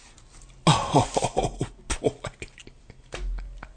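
Thin plastic protective film crackling as it is peeled off the back of a phone, a dense burst of crackles about a second in, then a few scattered ticks.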